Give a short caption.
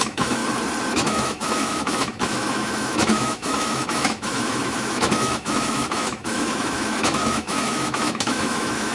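Printer running through a print job, faint.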